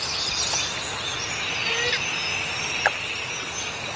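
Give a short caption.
Outdoor ambience of various birds calling and chirping over a steady background hiss.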